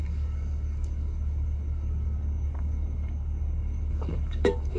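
A steady low rumble, with one sharp click about four and a half seconds in.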